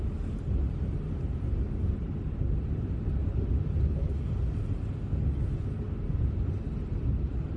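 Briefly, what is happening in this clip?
A small river flowing: a steady, low rush of water with no change throughout.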